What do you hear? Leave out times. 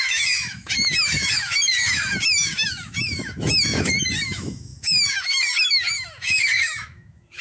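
A large flock of gulls calling over one another: many overlapping harsh, high cries with hardly a break. A low rumble comes and goes underneath.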